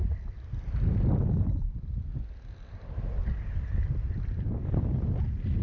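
Wind buffeting the microphone, with waves surging and breaking against shoreline rocks, the rush swelling and easing.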